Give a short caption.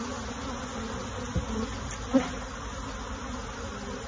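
A dense mass of honey bees buzzing in a steady, continuous hum as the colony is moved into a hive box.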